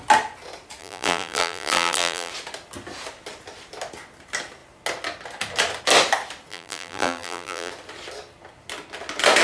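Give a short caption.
Hard plastic parts of a toy Nerf blaster clicking and clattering as attachments are fitted on and handled, in scattered bursts of clicks with a few louder knocks.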